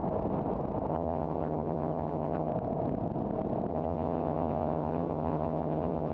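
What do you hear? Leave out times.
Steady driving noise of a car on the road: even tyre and engine rumble with a steady mid-pitched hum running through it.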